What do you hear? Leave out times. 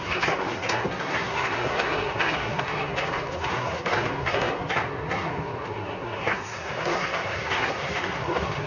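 Heavy demolition machinery at work: a crane's diesel engine running, its low note coming and going with load, under continuous clanking and clattering of machinery and falling brick and concrete rubble.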